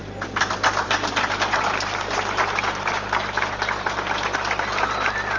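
A crowd applauding with dense, irregular clapping that begins about half a second in.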